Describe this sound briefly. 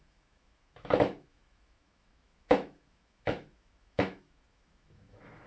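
Fingers tapping on a hard tabletop.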